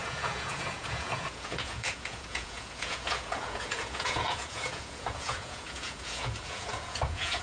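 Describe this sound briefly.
Scattered clicks and knocks of an oak basket wine press being taken apart after pressing, as its screw head and pressing plate are handled and lifted off the pomace.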